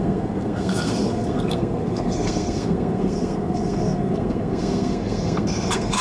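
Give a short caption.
Close-up chewing of fried cheese curds with light crinkling of the paper food wrapping, over a steady low hum.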